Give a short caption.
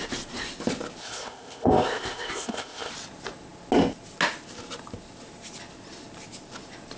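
Wooden rolling pin rolling out small discs of dough on a floured wooden board.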